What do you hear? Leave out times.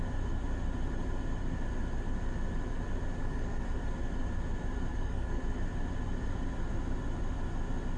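Air conditioners running: a steady whirring drone with a strong low hum and a few faint steady whining tones above it.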